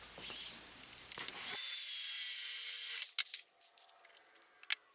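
Cordless drill running for about a second and a half while drilling a hole into a boss on a metal shaper column, with a faint motor whine under the cutting noise. A few short clicks and knocks of handling come before and after it.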